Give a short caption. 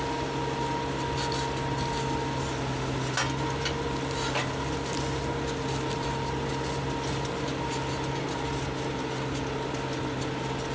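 Case JX100 tractor's diesel engine running steadily under load while pulling a subsoiler through the soil.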